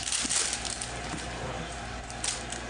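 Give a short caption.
Foil wrapper of a basketball card pack crinkling as it is handled and torn open, in two bursts.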